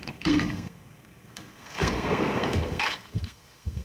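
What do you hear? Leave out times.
A sliding patio door being opened.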